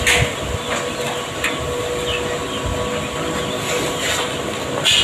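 A few light knocks of a small petrol engine being handled and set on a steel frame, with a sharper clack about five seconds in, over a faint steady hum.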